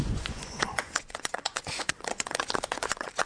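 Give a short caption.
A few people clapping.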